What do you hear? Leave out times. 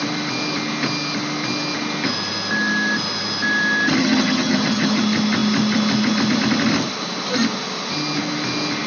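MendelMax 2 3D printer's stepper motors whining as the print head traces a small test cube, their tones stepping between a few fixed pitches as the moves change.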